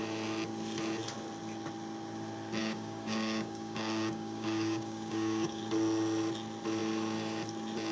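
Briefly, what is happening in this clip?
Printrbot Simple 3D printer printing.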